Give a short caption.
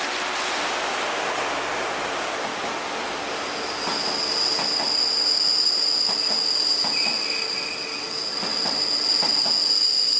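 Twilight Express 24-series sleeper coaches rolling past along the platform as the train slows to a stop, wheels clicking over rail joints.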